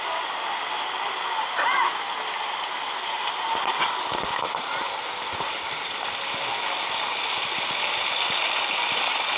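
Steady rush of flowing water from a waterfall and stream, with faint voices of bathers. About three and a half seconds in comes one sharp click, followed by a quick cluster of smaller clicks.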